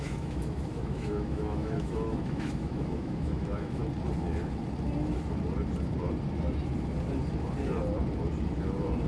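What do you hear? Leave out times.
Steady low running noise of a small diesel railcar heard from inside while it travels along the line, with indistinct voices of people talking in the background.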